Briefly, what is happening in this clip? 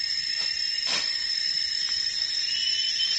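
Steady forest insect drone held on two high pitches, with scattered sharp snaps and crackles of dry leaf litter and twigs being handled and stepped on in the undergrowth.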